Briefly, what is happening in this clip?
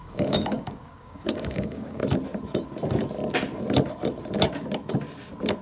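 Hand-cranked 1900 Robert W. Paul 'Century' 35mm projector mechanism with a three-slot Geneva-type intermittent wheel, clattering rapidly while it runs. It goes in several short runs with loose clicks and knocks between them.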